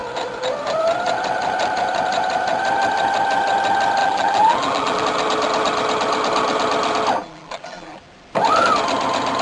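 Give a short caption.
Brother SQ9000 computerized sewing machine sewing a long straight stitch to gather a fabric strip.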